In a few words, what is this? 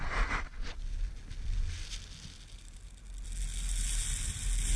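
wind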